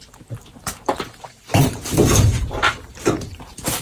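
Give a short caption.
A goat kid and hens drinking from a tub of water.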